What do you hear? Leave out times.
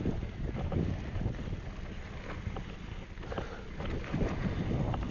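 Wind buffeting the microphone over a steady low rumble from a 2018 Specialized Kenevo electric mountain bike's tyres rolling on a rough gravel trail. Frequent short clicks and rattles come from the bike jolting over the ground.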